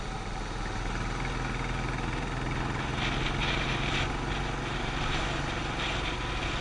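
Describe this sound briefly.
Motorcycle on the move: wind rushing over the microphone with the engine running underneath.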